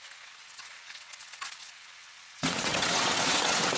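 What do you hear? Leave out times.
Foil and plastic balloons crinkling and rustling as they are handled.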